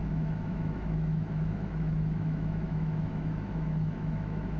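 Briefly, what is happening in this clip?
Kintetsu electric train with GTO-thyristor inverter drive running at speed, heard from inside the car.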